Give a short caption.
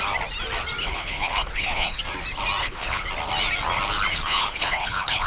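A flock of flamingos calling, many goose-like honks overlapping without a break.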